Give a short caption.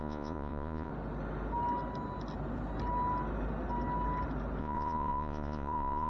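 Bobcat E42 mini excavator's engine running steadily under work.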